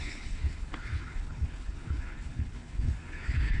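Wind buffeting the camera microphone outdoors: an irregular low rumble of soft thumps, with a faint click about a second in.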